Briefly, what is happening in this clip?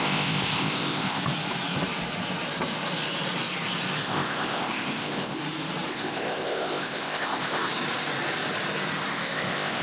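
Model trains running on a model railway layout: a steady whirring hiss of small electric locomotive motors and wagon wheels rolling on the track.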